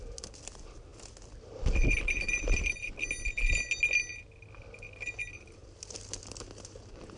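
Small metal falconry bells on a goshawk jingling steadily for about two and a half seconds, mixed with a few heavy thumps, then ringing faintly for about a second more. Footsteps crunch through dry brush before and after.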